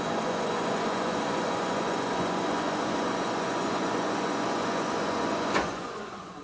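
Steady whirring hum of a running machine motor, stopped with a sharp click about five and a half seconds in, after which it dies away.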